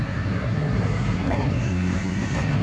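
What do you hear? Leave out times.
A steady low machine hum made of several held tones.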